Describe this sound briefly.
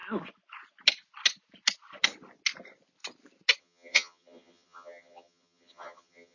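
A dog at close range.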